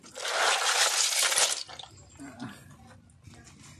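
Small shellfish shells clattering and clinking against each other as a hand stirs and rubs them in a plastic basin of water while washing them. It is loud for the first second and a half, then much quieter.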